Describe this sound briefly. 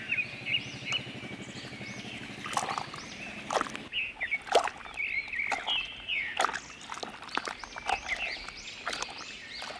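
Muddy water splashing and sloshing in irregular bursts as a plastic toy dump truck is pushed through a shallow puddle by hand. Birds chirp throughout.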